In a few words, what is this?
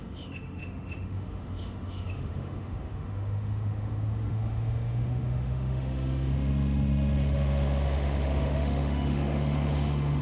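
grackle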